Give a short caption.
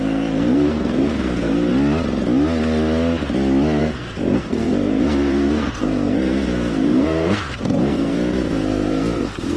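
Dirt bike engine revving hard as it is ridden.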